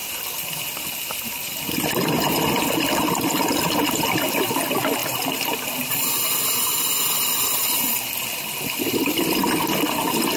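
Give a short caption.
Underwater sound of scuba diving.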